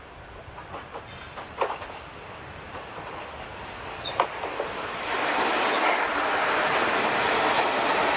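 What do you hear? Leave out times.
Kominato Railway diesel railcars, a KiHa 40 and a KiHa 200, rolling along the platform close by. A few sharp wheel clicks over the rail joints come first.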